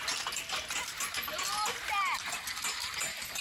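A pair of Percheron horses pulling a horse-drawn riding plough: a steady run of clinks and knocks from harness and plough, with hoof steps. A few short high squeaks come about one and a half seconds in.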